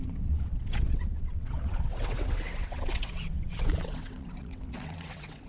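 A hooked bass jumping and thrashing at the water's surface, a burst of splashing about halfway through, over a low rumble that eases off soon after. A few sharp ticks follow near the end.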